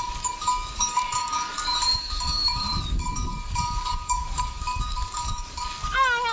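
Livestock bells on a flock of sheep ringing and clanking continuously, with a bleat near the end.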